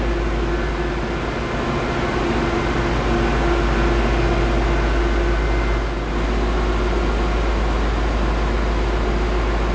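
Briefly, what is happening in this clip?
Steady, loud drone of running engine-room machinery on a cargo ship: separators, pumps and compressors together, with a deep rumble underneath.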